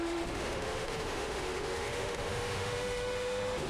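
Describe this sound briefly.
Kawasaki ZX-10R inline-four motorcycle engine in a race car pulling hard under full throttle.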